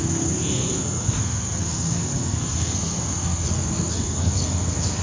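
A steady, high-pitched chorus of crickets or similar insects over a low rumble, with a few short bird chirps near the end.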